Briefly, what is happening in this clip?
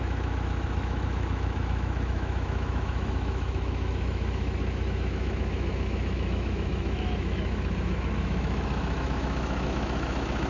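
Massey Ferguson tractor engine idling steadily at an even, unchanging speed.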